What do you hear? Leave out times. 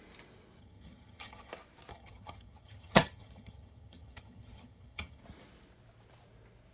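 Scattered clicks and rustles of plastic card sleeves and rigid top loaders being handled.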